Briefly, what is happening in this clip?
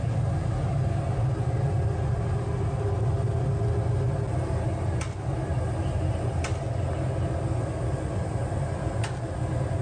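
Deep-fat frying of sabudana vadas in a large steel kadhai: oil bubbling and sizzling over a steady low rumble.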